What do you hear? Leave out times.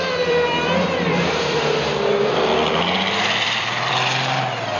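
Supercharged, turbocharged diesel race truck engine held at high revs while the truck spins donuts, its pitch sagging and climbing again as the throttle varies, with the hiss of spinning tyres.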